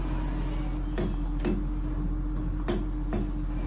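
Hay elevator being hoisted on a rope and pulley: a steady low hum with sharp clicks in two pairs, each pair about half a second apart, as the rig takes the strain.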